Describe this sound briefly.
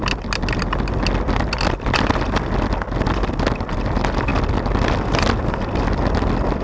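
Mountain bike rolling over a gravel and dirt trail, heard from a handlebar-mounted camera: a steady rumble of wind and tyre noise with frequent rattles and knocks from the bike over stones and bumps.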